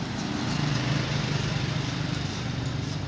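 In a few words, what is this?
engine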